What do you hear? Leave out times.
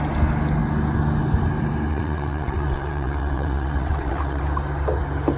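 A motorboat engine running steadily, a low even hum over the sound of water.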